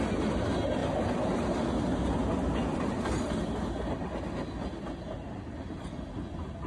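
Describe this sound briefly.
Freight train of tank cars rolling past at close range.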